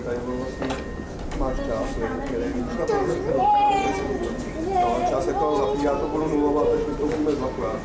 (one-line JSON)
{"title": "Český Krumlov, Tschechische Republik - nádraží", "date": "2012-08-15 13:05:00", "description": "Český Krumlov, Tschechische Republik, nádraží", "latitude": "48.82", "longitude": "14.32", "altitude": "543", "timezone": "Europe/Prague"}